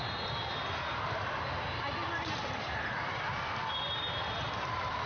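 Busy indoor volleyball hall: volleyballs being struck and bouncing on hardwood courts amid players' and spectators' voices. A sharp ball smack stands out about two seconds in, with brief high squeaks now and then.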